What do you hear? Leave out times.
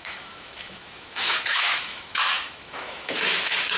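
Small metal parts, screws and a screwdriver, clicking as they are picked up and handled on a cloth-covered bench: a few sharp clicks.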